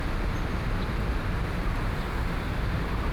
聚盛里, Zhongshan District - Parking lot
Parking lot, Environmental sounds